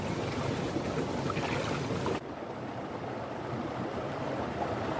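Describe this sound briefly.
Small shallow stream running over rocks, a steady rush of water.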